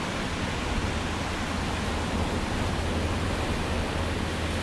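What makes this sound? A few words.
ocean surf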